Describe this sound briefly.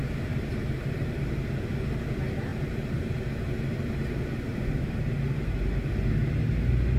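Volvo D8K six-cylinder diesel of an articulated Volvo B8R bus, heard from inside the rear of the cabin, running with a steady low drone.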